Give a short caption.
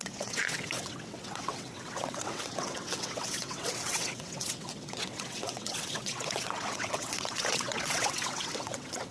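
Shallow river water sloshing and lapping against a rocky shore, with scattered splashes and clicks as dogs wade at the water's edge.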